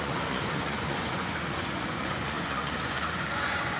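Railway tank wagons rolling slowly along the track during shunting: a steady low rumble of wheels on rails.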